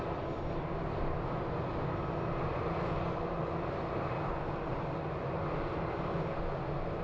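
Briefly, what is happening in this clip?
Aircraft engines running steadily: a continuous loud drone with a low steady hum.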